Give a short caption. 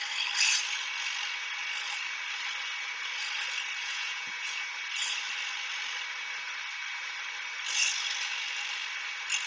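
Shopsmith Mark V running a grinding wheel, its steady machine noise throughout. A steel blade is pressed to the spinning stone in several separate passes, each a short, louder grinding rasp.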